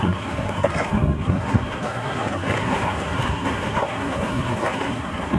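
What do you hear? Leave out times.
Hero Honda CBZ motorcycle engine running steadily.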